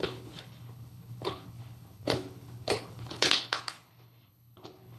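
Hands squishing and pressing a thick slime against a stone countertop: a series of separate wet squelches, several in quick succession about three and a half seconds in, over a steady low hum.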